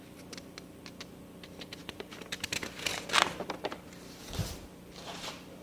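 Sheets of paper rustling and crinkling as a page is lifted and turned over by hand, with small crackles building to a louder swish a little past the middle, then a dull bump and a softer rustle.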